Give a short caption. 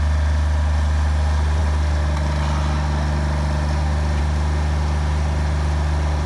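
Bobcat skid-steer loader's diesel engine running steadily while it scoops and places fresh asphalt.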